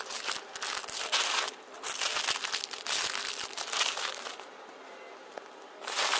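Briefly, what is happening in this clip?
Loose plastic LEGO pieces being raked and stirred by hand on a table.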